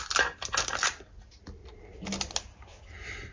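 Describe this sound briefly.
A scissor blade scraping and prying at the lid of a small thin metal tin until it comes open.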